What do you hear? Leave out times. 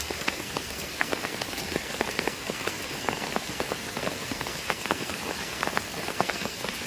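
Steady rain falling, with many sharp ticks of close drops.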